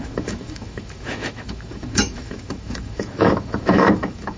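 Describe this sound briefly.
Hands working a brake master cylinder, its plastic reservoir and clear bleeder tubing onto the power brake booster studs.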